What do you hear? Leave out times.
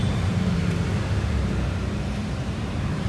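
Steady low rumble of background traffic.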